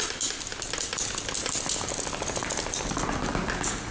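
Dense crackling rustle made of many small rapid clicks. It starts suddenly and stops suddenly about four seconds later.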